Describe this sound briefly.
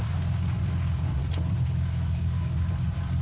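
Fiat 126p's small air-cooled two-cylinder engine labouring in deep mud, its pitch rising and falling as it is revved.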